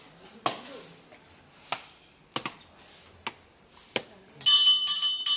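Coconuts smashed against a stone slab as temple offerings: about five sharp cracks, roughly one a second. Near the end a metal bell rings rapidly for about a second.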